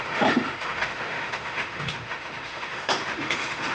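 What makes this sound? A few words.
frying food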